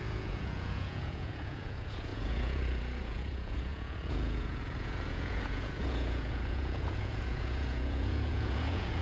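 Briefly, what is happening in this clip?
Hero Xpulse 200's single-cylinder engine running under way as the bike rides a muddy dirt track, heard from the handlebars.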